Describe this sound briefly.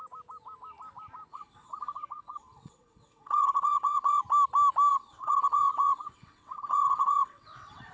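Zebra dove (perkutut) singing.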